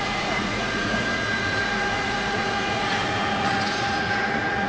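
CC MS3020K12 four-axis CNC engraving machine running with a steady whine made of several high tones over a hiss.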